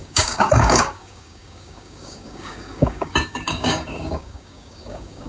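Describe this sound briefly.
Chrome basin waste fitting being handled and seated in a ceramic basin's waste hole: scattered metal clinks and knocks against the ceramic, in several short clusters.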